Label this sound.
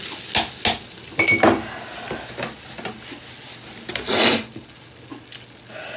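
water tap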